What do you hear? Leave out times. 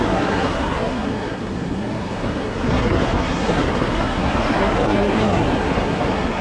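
Ocean surf washing and breaking over shoreline rocks.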